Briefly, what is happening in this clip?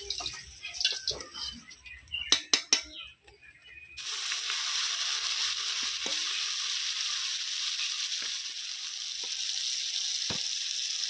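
Food frying and sizzling in a pan, stirred with a spatula that scrapes now and then.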